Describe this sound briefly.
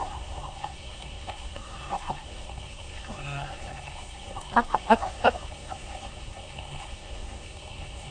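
Ducks calling now and then in short soft calls while they feed and drink.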